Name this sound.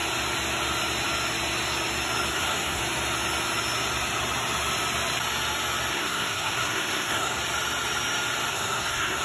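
panel saw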